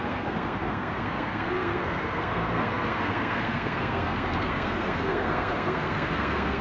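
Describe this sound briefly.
Steady roadside traffic noise mixed with indistinct chatter of people nearby.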